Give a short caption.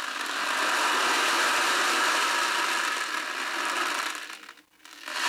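Ocean drum (sea drum) tilted slowly back and forth, its beads rolling across the drumhead in a faint hiss that imitates breaking waves.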